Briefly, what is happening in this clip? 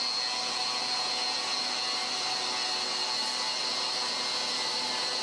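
2006 Scandinvent CNCut CNC stone machine running, its spindle and tool working a clamped granite slab: steady loud machine noise with a high whine.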